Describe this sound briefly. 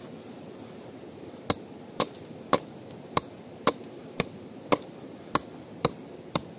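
Chopping.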